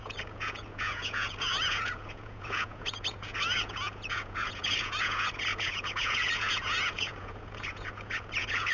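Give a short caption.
A feeding flock of bramblings calling and chattering nonstop at a seed feeder, with many overlapping harsh calls.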